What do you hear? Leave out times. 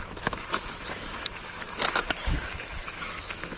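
Mountain bike riding over a rocky dirt trail: tyres crunching over gravel and rock with a jumble of rattles, clicks and knocks from the bike.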